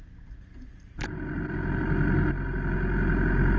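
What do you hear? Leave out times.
A few faint clicks.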